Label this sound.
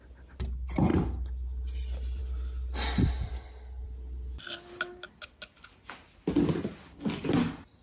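handling noise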